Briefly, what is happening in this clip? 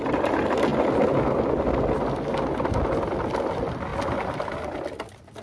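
A plastic bag of boilies being forced down into a hard plastic rod tube.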